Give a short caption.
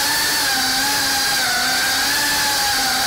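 FPV drone's electric motors and propellers whining steadily, the pitch wavering up and down with the throttle.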